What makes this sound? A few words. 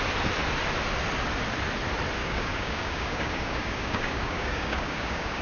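stream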